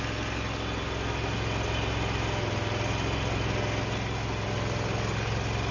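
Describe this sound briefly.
Crawfish boat's engine running steadily with the boat under way: an even low hum with a higher whine that fades in and out.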